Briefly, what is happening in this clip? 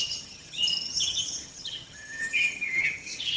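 Songbirds singing: short chirping and trilling phrases follow one another with brief gaps, over faint background hiss.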